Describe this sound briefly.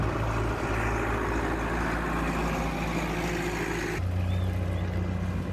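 A motor vehicle's engine running steadily close by.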